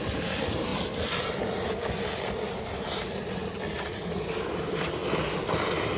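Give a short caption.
Jets of milk squirting by hand from a water buffalo's teats into a steel bucket of frothy milk, a repeated hissing spray with each pull.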